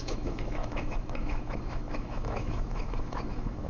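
A person chewing food close to the microphone: wet mouth sounds and many small clicks, with light taps of metal chopsticks against the bowls.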